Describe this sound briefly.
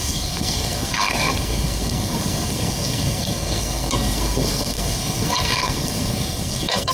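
Chopped greens sizzling and steaming in a pot on a wood-fired stove while being stirred with a wooden spoon, with a few knocks of the spoon against the pot.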